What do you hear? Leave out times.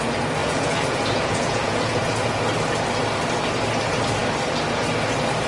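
Steady rush of water running in a bathroom, with a faint low hum underneath.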